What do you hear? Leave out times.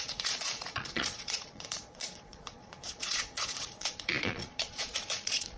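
Handling of diamond-painting kit packaging: small plastic drill bags crinkling and tearing, with irregular clicks and taps of small plastic storage containers.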